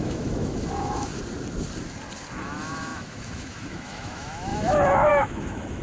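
Cattle mooing, several drawn-out calls that bend in pitch, the loudest about four and a half seconds in, over wind rumbling on the microphone.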